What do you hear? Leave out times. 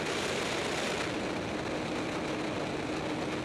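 Wind rushing over the microphone of a Honda CBR954RR sportbike at high highway speed, with the 954 cc inline-four engine's note a thin steady tone under it, rising slowly in pitch as the bike gains speed.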